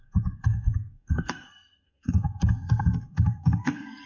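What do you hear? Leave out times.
Typing on a computer keyboard: quick, irregular keystrokes.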